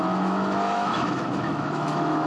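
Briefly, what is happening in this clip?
Race car engine running hard at racing speed, heard from inside the stripped cabin, its pitch rising and falling as the revs change.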